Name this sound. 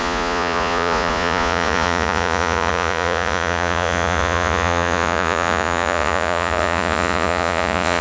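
train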